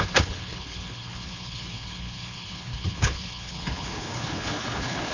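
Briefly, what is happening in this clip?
Heavy rain pouring down steadily, a constant hiss of rain on the yard and roof.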